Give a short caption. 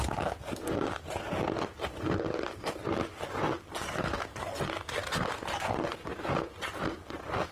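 A person biting and chewing mouthfuls of dry, crunchy shaved ice with red ice cubes, close to a clip-on microphone.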